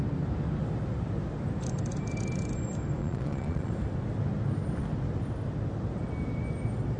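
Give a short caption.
Steady low rumble of traffic noise.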